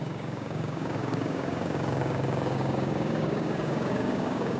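Chinook tandem-rotor helicopter flying low, its twin rotors beating in a rapid chop. It grows louder over the first two seconds or so, then holds steady.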